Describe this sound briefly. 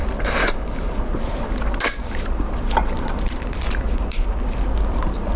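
Close-miked eating of a raw blue swimming crab: crab shell crunching and cracking under the teeth, with chewing and many short crisp snaps throughout.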